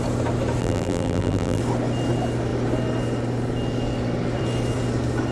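Forklift reversing alarm beeping about once a second, over the steady low hum of an engine running.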